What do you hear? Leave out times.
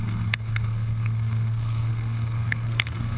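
Suzuki Hayabusa's inline-four engine running steadily at highway cruise.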